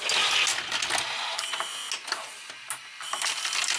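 Sharp mechanical clicks and clatter of a VHS cassette being loaded into a video cassette player, a run of clicks over a steady hiss, loudest near the start and again near the end.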